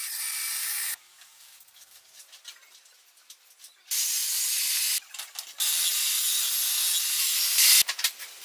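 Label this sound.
band saw, sparrow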